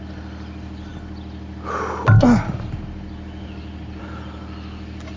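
A steady low machine hum, with a sharp knock about two seconds in, followed at once by a short falling grunt.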